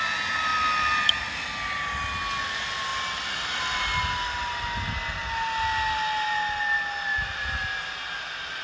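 Rolls-Royce Gem turboshaft engine running with a rushing jet noise and a high turbine whine that falls steadily in pitch as the engine slows. A sharp click comes about a second in.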